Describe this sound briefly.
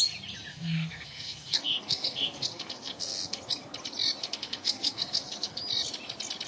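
Small birds chirping and singing.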